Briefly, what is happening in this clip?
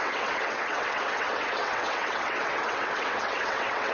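Audience applauding.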